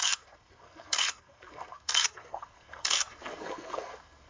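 Rhythmic swishing splashes, about one a second, like paddle strokes in water, with fainter washes of sound between them.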